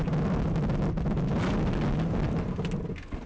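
Car engine running loud and steady, heard from inside the cabin, then cut off about two and a half seconds in, leaving scattered clicks and knocks.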